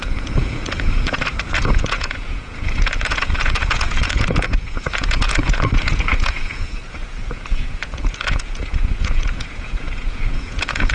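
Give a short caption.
Mountain bike riding fast down a dirt singletrack: steady wind rush on the microphone and tyre noise, with frequent sharp knocks and rattles as the bike hits bumps.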